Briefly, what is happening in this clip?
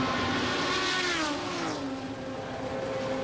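Racing sports cars' engines at high revs passing one after another, each engine's pitch falling as it goes by.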